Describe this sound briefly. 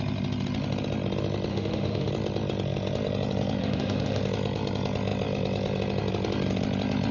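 Stihl MS 500i two-stroke fuel-injected chainsaw revving and cutting wood, its pitch dipping and recovering as the chain bites under load.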